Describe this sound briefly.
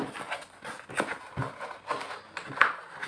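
Plastic wrapping on a cardboard box crinkling and crackling as it is peeled and torn open by hand, with irregular clicks and scrapes of the box being handled.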